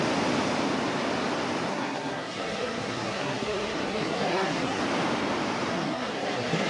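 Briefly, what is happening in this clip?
Sea waves washing in and out on a shingle beach, swelling and ebbing.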